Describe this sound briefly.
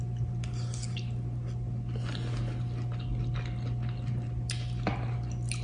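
Close chewing of a mouthful of rice bowl with chicken, with a few short clicks of a fork against the bowl, over a steady low hum.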